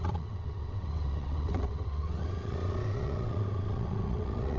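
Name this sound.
motorcycle engine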